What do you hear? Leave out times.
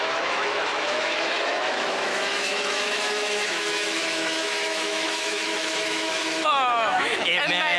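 A pack of single-seater racing cars pulling away and running past together: many engine notes overlap, each rising in pitch as the cars accelerate.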